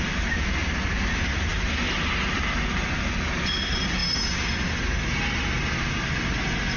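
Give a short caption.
Nakamura WT-250MMY CNC turning centre running with a steady low machine hum.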